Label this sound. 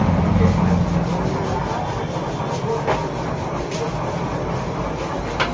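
head massage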